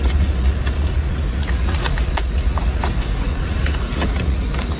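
Plastic wiring-harness plugs being handled and pushed into the sockets on the back of an aftermarket car Android screen, giving a few sharp clicks over a steady low rumble.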